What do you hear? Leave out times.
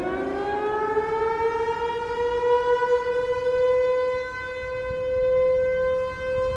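American Signal Corporation Tempest T-135 AC/DC rotating outdoor warning siren sounding its steady alert tone.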